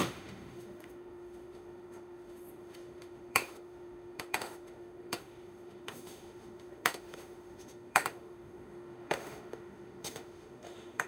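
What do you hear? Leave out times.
A white plastic scoop knocking and scraping against the side of a large aluminium cooking pot as cooked rice is turned over.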